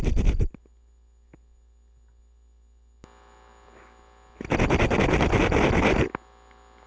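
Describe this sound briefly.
Toothbrush bristles scrubbing teeth, picked up close by a microphone built into the toothbrush.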